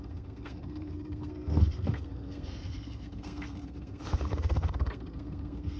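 Fishing reel working under load during a tuna fight. A burst of rapid, regular ratcheting clicks comes about four seconds in, and a single knock about two seconds in, all over a steady low hum.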